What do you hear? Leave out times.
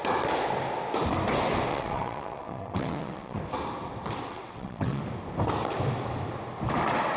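Squash ball being hit back and forth.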